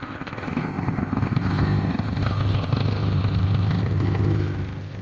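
A motor vehicle's engine running, growing louder about a second in and easing off near the end.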